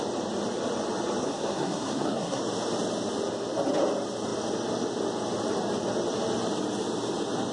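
Rapeseed processing machinery running steadily: a roaster drum turning on its shaft and screw conveyor driven by electric motors, a constant dense mechanical noise with a faint hum. A brief louder swell comes about three and a half seconds in.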